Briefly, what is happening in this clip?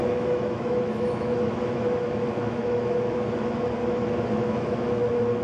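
San Francisco cable car power house machinery running: the large winding sheaves turning and steel haulage cables running over their pulleys. A loud, steady mechanical drone with a held hum through it.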